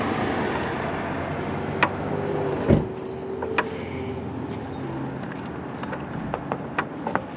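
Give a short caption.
Scattered metallic clicks and knocks.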